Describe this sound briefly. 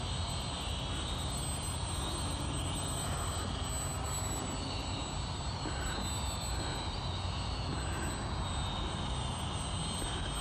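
The 1806-size 2300KV brushless electric motor and propeller of a small RC model biplane flying overhead: a faint high whine that drifts up and down in pitch as the plane moves and the throttle changes.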